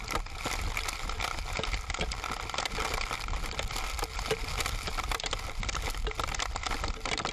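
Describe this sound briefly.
Heavy hail pelting the ground and rocks in a dense, steady clatter of fine clicks.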